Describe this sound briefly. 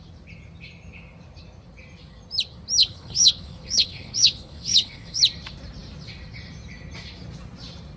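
Young chicks peeping.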